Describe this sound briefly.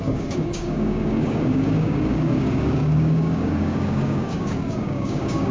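Mitsubishi Fuso Aero Midi MK bus with its 6M61 inline-six diesel and five-speed manual gearbox, heard from inside the cabin. The bus pulls away and accelerates. The engine note climbs in each gear and drops back at each upshift, several times over.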